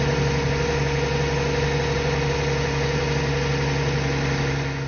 Sound effects > Vehicles
VEHCar-Samsung Galaxy Smartphone, CU Start, Idle, Toyota Highlander Nicholas Judy TDC
A toyota highlander car starting and idling.